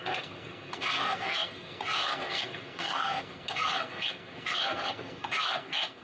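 Metal spatula scraping and stirring through thick masala in a kadhai, with a rough scrape about every half second to second starting about half a second in. The masala sizzles quietly underneath.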